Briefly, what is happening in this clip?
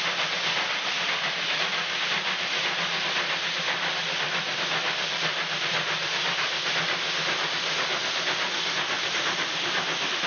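Steam whistle of the 0-6-0 saddle tank locomotive No. 1015 'Horden'.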